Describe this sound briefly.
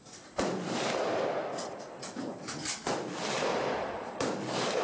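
Rifle shots.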